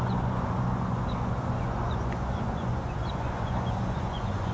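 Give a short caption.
Foam delta-wing model airplane's motor and pusher propeller droning steadily as it flies.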